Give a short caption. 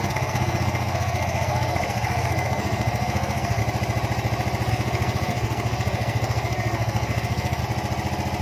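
Bored-up Honda Grand single-cylinder four-stroke engine, fitted with a 52 mm piston and a performance camshaft, idling steadily.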